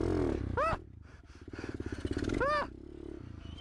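Kawasaki KLX pit bike's single-cylinder four-stroke engine running and revving up as the bike pulls away; the rider says it is running poorly. Two short high yells come over it, about a second in and again past halfway.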